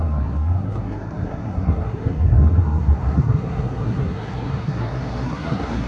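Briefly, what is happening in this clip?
A flatbed truck drives slowly through a parking lot.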